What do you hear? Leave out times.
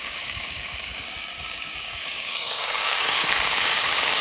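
Coconut butter hitting hot annatto oil in a frying pan and sizzling.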